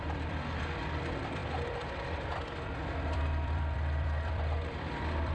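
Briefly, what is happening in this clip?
Compact diesel tractor engine running under load while it drags a landscape rake through dirt and wood debris.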